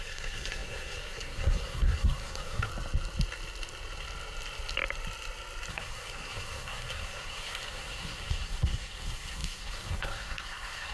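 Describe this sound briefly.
Underwater sound picked up by a camera in its housing as a diver descends: low rushing water and knocks of the moving housing.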